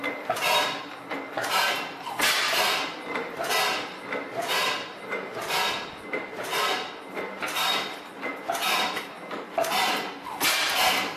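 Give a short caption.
10 HP Schleicher Schumm slide-valve gas engine running at speed on propane.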